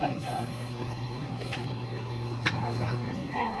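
Diesel engine of a JCB backhoe loader running steadily with a low, even hum, while people talk in the background.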